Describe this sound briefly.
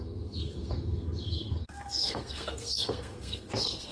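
Small birds chirping.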